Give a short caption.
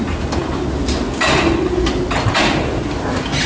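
Barn sounds.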